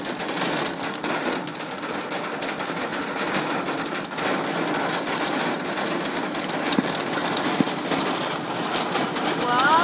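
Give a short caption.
Hailstorm: hail and rain pelting down steadily, a dense patter of countless small impacts.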